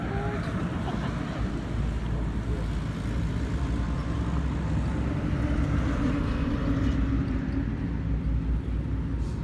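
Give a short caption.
Steady low motor-like rumble, with the sloshing and splashing of water as a person wades through a pond.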